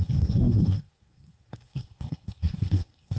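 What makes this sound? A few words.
child voice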